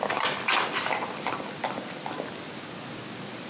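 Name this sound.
dog chewing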